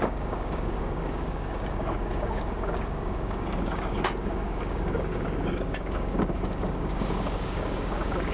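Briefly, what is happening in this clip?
Steady low hum of a locomotive workshop, with scattered metallic knocks and clanks as steel locomotive driving wheelsets are pushed by hand along the rails.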